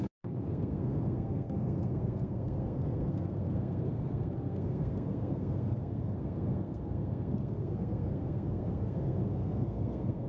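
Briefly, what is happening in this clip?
Steady roar of a jet airliner's engines and airflow heard inside the cabin at cruise.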